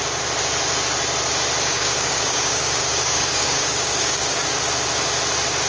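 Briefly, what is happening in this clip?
Biomass gasifier power plant running, its gas-engine generator set giving a low, steady hum under a loud, even hiss.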